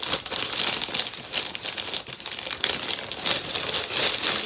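Yellow plastic mailing bag crinkling as it is handled, in irregular crackles.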